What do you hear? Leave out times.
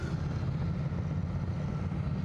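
Caterpillar D6M LGP bulldozer's diesel engine running steadily under load while it pushes dirt.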